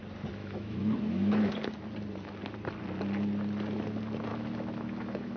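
Chevrolet Colorado ZR2 pickup pulling away up a loose gravel dirt trail: its engine revs up about a second in, then pulls steadily. The tyres crunch and pop over loose stones throughout.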